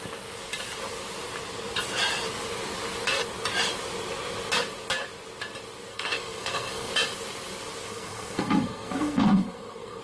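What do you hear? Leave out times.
Chicken pieces sizzling in a hot black wok while a metal spatula scrapes and clanks against it.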